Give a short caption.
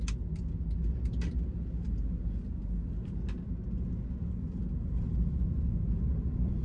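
Cabin sound of a 2012 Honda Freed GB3 minivan with its 1.5-litre L15A i-VTEC four-cylinder driving slowly.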